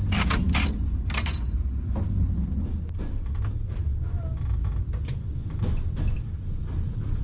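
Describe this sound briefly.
Night-train sleeper carriage running along the line, heard from inside the compartment.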